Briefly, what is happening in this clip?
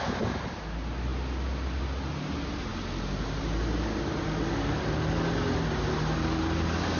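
Neoplan electric trolleybuses driving past in street traffic.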